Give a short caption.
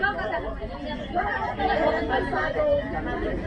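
Indistinct chatter of several voices talking over one another, continuing throughout.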